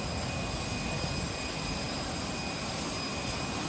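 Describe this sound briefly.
Steady jet turbine noise on an airport apron: a constant rush with a thin high whine held at several fixed pitches.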